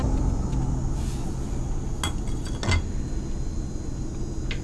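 Hand pliers clicking against metal and wire connectors while working on motorcycle wiring: three sharp clicks, about two seconds in, a second later, and near the end.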